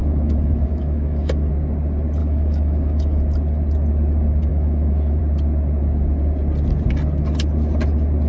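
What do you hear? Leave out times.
Steady low rumble of a moving car heard from inside the cabin. Scattered small sharp clicks run over it, from the plastic grape clamshell being handled.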